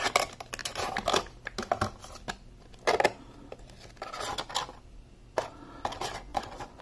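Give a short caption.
Handling packaging: a small cardboard puzzle box opened and a Rubik's-type cube pulled from its crinkling clear plastic wrapper, in irregular rustles, crinkles and small clicks.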